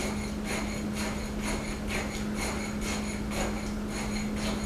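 Steel tamping rod plunging repeatedly into fresh concrete in the air meter's measuring bowl, giving faint, soft strokes about two a second, over a steady low hum. This is the second layer being rodded 25 times to consolidate it.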